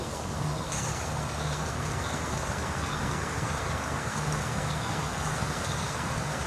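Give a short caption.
Outdoor woodland ambience.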